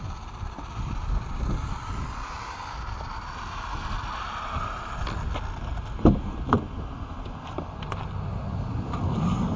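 Radio-controlled buggy driving back across asphalt, its motor and tyres making a whir that builds and then fades away as it slows to a stop. Two sharp knocks near the end are the loudest sounds, followed by a few lighter clicks.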